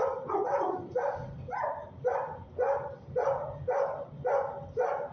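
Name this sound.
dog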